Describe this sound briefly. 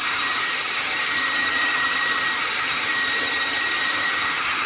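Handheld hair dryer blowing steadily.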